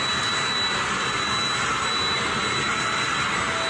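Shark Rocket stick vacuum running steadily as it is pushed over a wood floor, picking up dog hair: an even rush of air with a thin, steady high whine from the motor.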